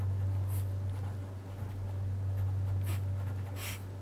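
Wooden pencil writing on paper: faint scratching, with short strokes just before one second, around three seconds and just before the end, over a steady low hum.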